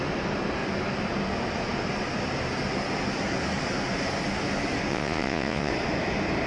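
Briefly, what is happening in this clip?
W7 series Shinkansen train pulling out of the station: its traction motors whine in two tones that rise steadily in pitch as it accelerates, over the rumble of the moving cars.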